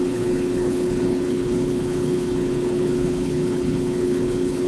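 A steady low hum with a constant tone, unchanging throughout.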